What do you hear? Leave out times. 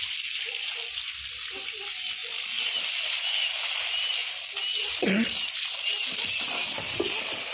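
Garden hose spraying a fan of water onto leafy rose bushes at moderate pressure: a steady hiss of spray pattering on the foliage.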